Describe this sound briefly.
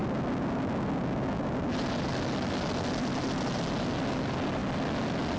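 Steady, loud drone of a PZL M28 Bryza's twin turboprop engines and propellers, heard from inside the cabin in flight.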